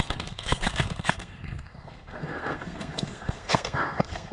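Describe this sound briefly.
Airsoft guns firing.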